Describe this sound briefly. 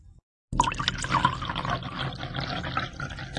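A stream of water pouring into an empty glass aquarium tank, splashing and bubbling on the tank bottom as it fills.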